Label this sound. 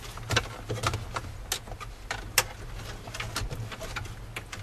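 wiring harness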